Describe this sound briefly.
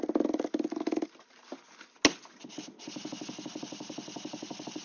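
A cast cylinder head being hand-lapped flat: slid back and forth over 220-grit sandpaper laid on a sheet of glass, giving a steady, rasping scrape. It opens with a few knocks.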